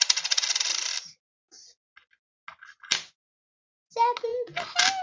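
A tossed coin lands on a hard surface and rattles as it spins down to rest, a fast run of clicks lasting about a second. A single sharp click follows about two and a half seconds in.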